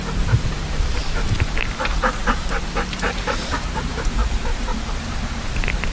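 Dog panting close by, a quick run of breaths about six a second, with a few knocks and a thump near the end.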